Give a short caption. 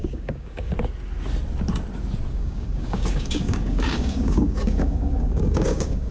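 Cardboard box being opened by hand: flaps pulled apart and folded back, with repeated scrapes, rustles and light knocks over a steady low hum.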